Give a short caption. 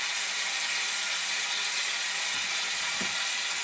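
Kitchen faucet running steadily into a sudsy sink, the stream splashing over hands squeezing out a foam element.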